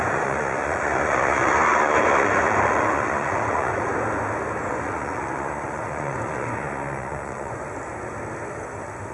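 Airbus A320's twin IAE V2527-A5 turbofan jet engines roaring at high power as the airliner runs down the runway past the listener. The roar is loudest about one and a half seconds in, then slowly fades as the jet moves away.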